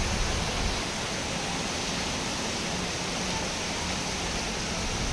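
Heavy rain pouring down steadily, very hard.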